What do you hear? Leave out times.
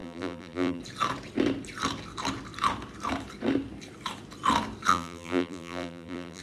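Clear ice cubes crunched and chewed between the teeth.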